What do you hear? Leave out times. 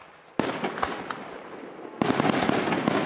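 Fireworks display: a few separate bangs.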